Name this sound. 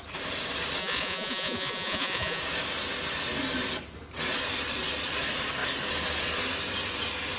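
aerosol spray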